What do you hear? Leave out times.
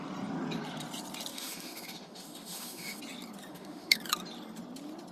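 Masking tape being pulled off its roll and wrapped around a steel motorcycle exhaust muffler.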